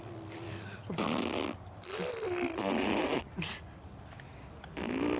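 A baby vocalizing in short bursts of babbling coos and grunts, three times, the pitch sliding up and down.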